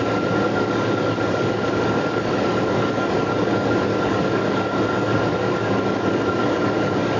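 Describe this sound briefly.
Light propeller aircraft's engine and propeller heard from inside the cabin in flight.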